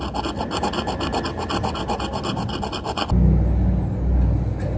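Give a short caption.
A small plastic lighter part is scrubbed by hand in quick rubbing strokes.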